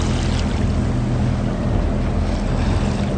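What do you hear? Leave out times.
Steady low drone of a boat's engines, with a noisy wash of wind and water over it.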